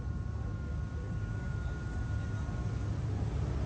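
Steady low rumble of a river cruise boat underway, with a faint high whine that fades out about three seconds in.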